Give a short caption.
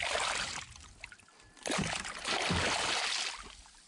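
Northern pike thrashing and splashing at the side of a kayak as it is grabbed by hand, in three bursts of splashing.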